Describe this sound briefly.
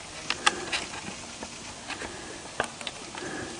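Irregular rustling and crackling of dry leaves and twigs on the forest floor, with sharp snaps.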